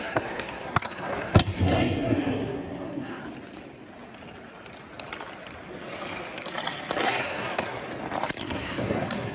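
Ice-hockey goalie's skate blades scraping and carving the ice in surges as he pushes and shuffles across the crease, with sharp clicks here and there and a loud knock about one and a half seconds in.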